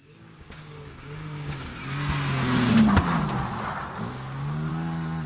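Rally car engine revving hard as the car slides past close by through a corner, its pitch rising and dropping with each gear change. It is loudest as it goes by about two and a half seconds in, with one sharp crack, then the pitch climbs again as it accelerates away.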